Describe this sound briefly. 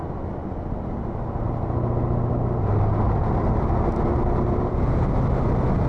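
Mercedes-AMG SL's twin-turbo V8 pulling steadily as the car drives at speed, its exhaust note holding fairly even.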